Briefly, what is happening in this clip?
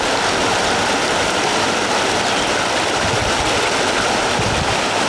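Creek water rushing over rapids, a steady, even rush.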